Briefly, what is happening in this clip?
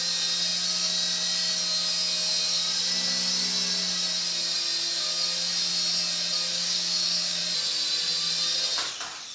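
KY202 toy coaxial helicopter in flight: the steady high-pitched whine of its small electric motors and twin rotors.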